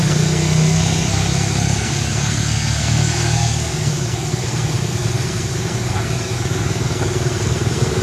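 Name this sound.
vehicle engine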